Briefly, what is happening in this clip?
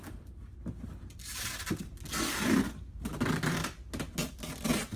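Corrugated cardboard box flaps being bent, creased and pressed down by hand, in repeated irregular scraping and crinkling bursts.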